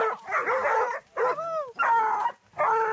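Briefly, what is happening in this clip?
Hunting dogs barking and yelping in a quick series of about six calls, some sliding down in pitch, as they fight a collared peccary holed up in a burrow.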